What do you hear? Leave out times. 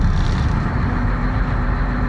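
Heavy engines rumbling steadily and loudly.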